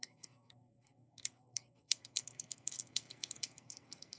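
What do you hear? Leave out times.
Small sheet of paper being folded and creased by hand into a tiny origami boat.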